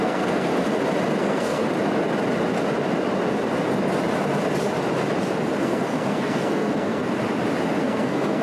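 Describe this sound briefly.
New York City subway train running past on a far track in an underground station.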